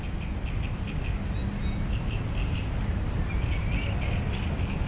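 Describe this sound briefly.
Outdoor lakeside ambience: a steady low rumble of wind on the microphone with faint, scattered bird chirps.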